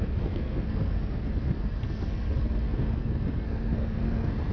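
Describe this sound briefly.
Wind rushing over a GoPro's microphone on a Yamaha MT-03 at highway speed, with the motorcycle's engine running steadily beneath it.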